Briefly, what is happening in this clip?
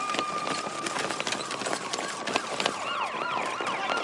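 Emergency vehicle siren.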